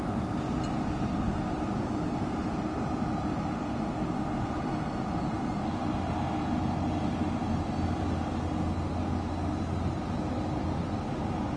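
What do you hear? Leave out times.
Steady whine and rumble of jet aircraft engines running.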